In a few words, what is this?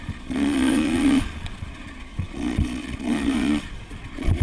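dirt bike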